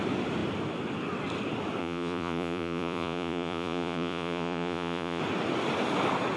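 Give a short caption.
Ocean surf breaking and washing through the shallows, foam hissing.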